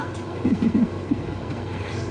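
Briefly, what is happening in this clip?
Steady low hum in a quiet room.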